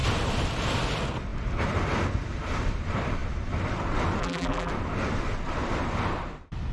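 Violent derecho thunderstorm: heavy rain and gusting wind in a loud, even rush that surges and falls back in quick gusts. About six and a half seconds in it cuts to a quieter, steady rush of wind and rain.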